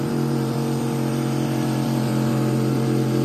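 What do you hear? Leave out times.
Ram 1500's Hemi V8 held at steady revs during a burnout: one constant, unwavering engine drone over a hiss.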